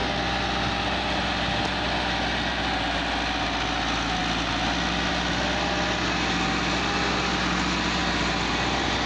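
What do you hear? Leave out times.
Massey Ferguson 375 tractor's diesel engine running steadily while it pulls a spring-tine cultivator through the soil.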